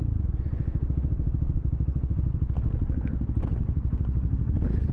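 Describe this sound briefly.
Honda CBR125R's 125 cc single-cylinder four-stroke engine through an Ixil Hyperlow aftermarket exhaust, heard from the rider's seat while riding.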